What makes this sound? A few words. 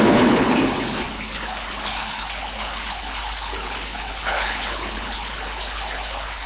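grape press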